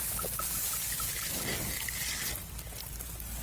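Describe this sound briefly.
A buffalo chewing its cud, with wet, sloshing jaw sounds and small clicks. Over it a high hiss swells and fades.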